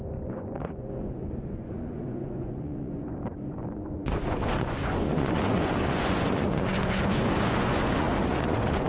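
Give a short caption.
Sea-Doo personal watercraft engine running steadily at speed, its pitch gliding slightly.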